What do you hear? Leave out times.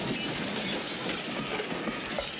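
Heavy gunfire: dense, rapid shots with booms mixed in, never letting up.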